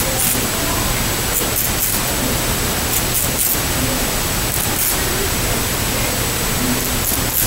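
A hair-shaping razor slicing through short, straight hair: faint, brief, dry rasps in small clusters of two or three, each cluster a second or two after the last.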